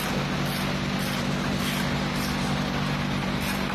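A steady mechanical hum with a rushing noise underneath, and a few faint knocks near the end.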